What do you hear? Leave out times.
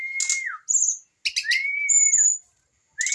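Brown-chested jungle flycatcher calling.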